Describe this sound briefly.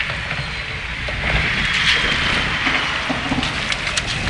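Wind buffeting the microphone over small waves lapping against the seawall.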